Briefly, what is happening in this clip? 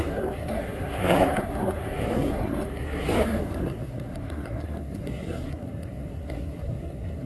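Steady low road rumble with wind on the microphone.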